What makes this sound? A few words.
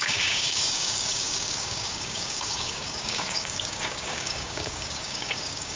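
sparkling water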